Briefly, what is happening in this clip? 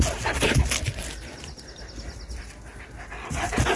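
A greyhound heard at play on grass, among irregular rustling and short knocks from a handheld phone moving about.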